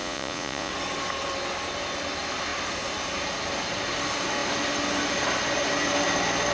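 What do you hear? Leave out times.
Boeing 747-400's four jet engines at taxi power.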